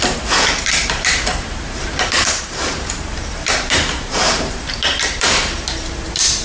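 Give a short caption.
Sharp, irregular metal clicks and light scrapes as a small screwdriver tucks a steel snap ring into its groove around the inside of a 62TE transmission's input clutch drum, seating the ring that holds the overdrive clutch pressure plate.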